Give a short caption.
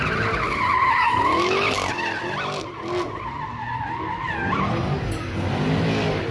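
A car doing donuts in a burnout box, its engine revving up and falling back again and again while its spinning tires squeal and skid on the pavement.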